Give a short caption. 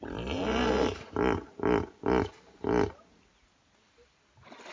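Hippopotamuses calling from the water. There is a long drawn-out call.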